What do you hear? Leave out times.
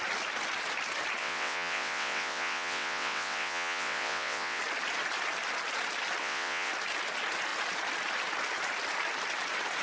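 Audience applauding steadily.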